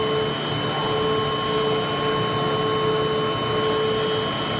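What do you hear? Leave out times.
The high-frequency WT62 spindle of a dental milling machine running while it mills a ceramic block. It gives a steady whine of several high tones over a haze of cutting noise.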